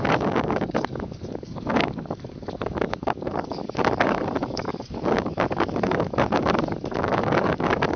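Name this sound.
wind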